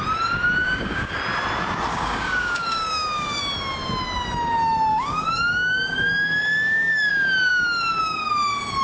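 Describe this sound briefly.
Scania fire engine's siren sounding the wail.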